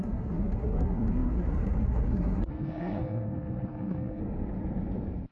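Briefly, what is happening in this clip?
Road and wind noise of a moving car heard from inside the cabin, loud and steady and heaviest in the low end.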